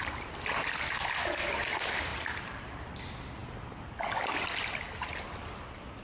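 Water splashing in two bursts, about half a second in and again about four and a half seconds in, as a hooked trout thrashes at the surface and is scooped into a landing net.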